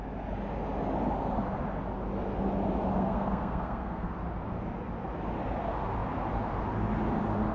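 Road traffic on a busy multi-lane street: cars driving past with a steady rush of tyre and engine noise that grows louder about half a second in and swells again near the end as vehicles go by.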